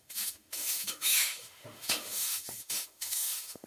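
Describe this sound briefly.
Oil being spread over a roti on a hot iron tawa with a wiping pad: a series of irregular rubbing, scraping strokes.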